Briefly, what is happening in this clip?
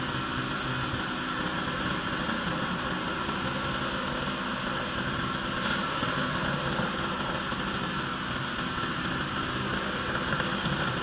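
Pressure washer running steadily: an engine drone under the hiss of the high-pressure water spray, with no break.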